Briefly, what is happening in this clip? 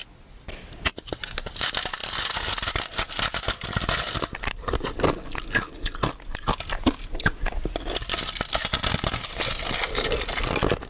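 Thin shards of bottle-frozen ice being broken off the block and crunched between the teeth, close to the microphone: dense crisp crackling and crunching.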